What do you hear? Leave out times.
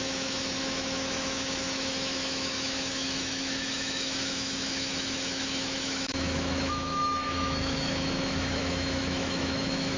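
Hyd-Mech S-20A horizontal band saw running: a steady motor and hydraulic hum with a wavering high whine.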